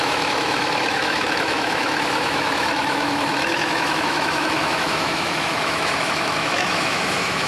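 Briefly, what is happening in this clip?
Vintage Case farm tractor engines running steadily under load while pulling plows through the soil.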